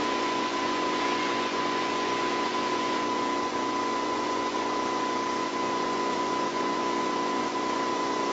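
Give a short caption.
Steady hiss with a constant high-pitched tone and a lower hum, unchanging throughout and with no other sound: background noise of the recording.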